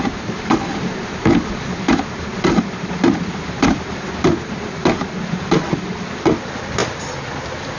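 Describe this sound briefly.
Steady rush of flowing stream water.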